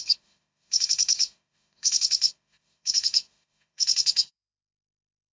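A bird chirping in five quick bursts, each a rapid run of six to eight high chirps, about a second apart.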